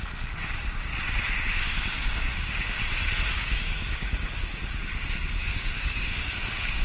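Wind noise on a car-mounted GoPro's microphone while driving, a steady low rumble with road hiss that swells about half a second in.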